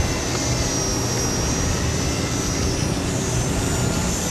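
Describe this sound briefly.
Tiny electric motor and propeller of a direct solar-powered micro RC model airplane, run only by two solar cells with no battery, whining high in flight. The pitch wavers up and down.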